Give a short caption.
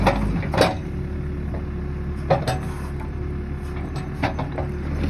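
Backhoe loader's diesel engine working under load in deep mud, its pitch rising and falling as it revs.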